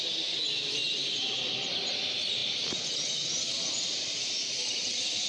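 A dense, continuous chorus of many caged canaries singing and chirping at once, with one sharp click about two and a half seconds in.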